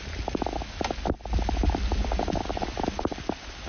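Water drops plopping irregularly into the standing water inside a nearly full dry well pipe, hollow and echoing, over a low rumble. A sharper knock comes about a second in.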